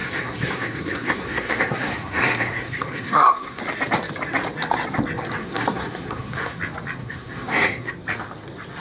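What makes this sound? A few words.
duck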